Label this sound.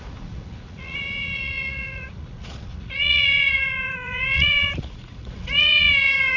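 cat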